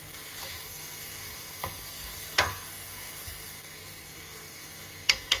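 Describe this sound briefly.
Vegetables and bean sprouts sizzling in hot oil in a nonstick frying pan while a wooden spatula stirs and scrapes them.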